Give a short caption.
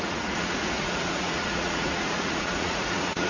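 Steady mechanical hum and hiss with a constant high whine and a low hum, unchanging.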